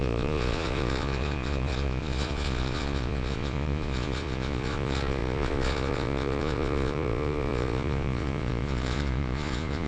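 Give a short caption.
Motorcycle engine running steadily while riding, under a constant rush of noise, with the engine pitch drifting only slightly.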